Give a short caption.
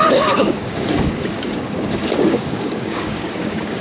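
Wind buffeting the microphone and sea rushing along the hull of a small fishing boat at sea.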